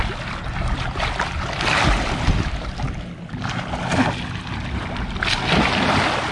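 Lake water splashing as a swimmer heaves himself onto a swamped plastic sit-in kayak and slips off backwards; the loudest splashes come about one and a half seconds in and about five and a half seconds in.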